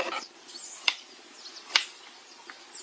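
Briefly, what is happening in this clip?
Kitchen knife chopping ginger on a plastic cutting board.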